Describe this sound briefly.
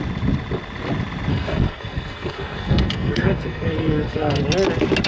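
Wind buffeting the microphone as a gusty low rumble, with scattered knocks and clicks of handling.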